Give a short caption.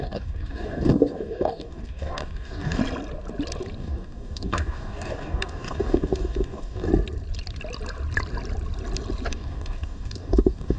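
Water heard through an underwater camera as it moves over a reef: a steady low rumble with uneven gurgling and sloshing and scattered sharp clicks. The sound starts suddenly just after the opening.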